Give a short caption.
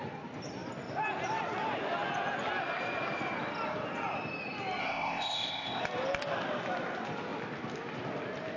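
Game sounds from a hardwood basketball court: the ball bouncing and players' shoes on the floor over a steady crowd murmur in the hall.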